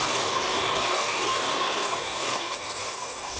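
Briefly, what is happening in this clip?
Freight train of boxcars and tank cars rolling past: a steady rush of steel wheels on rail, with a high wheel squeal running through it.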